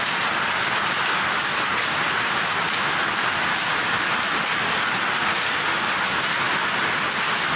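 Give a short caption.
Powerlooms running: a dense, steady mechanical clatter with no single beat standing out.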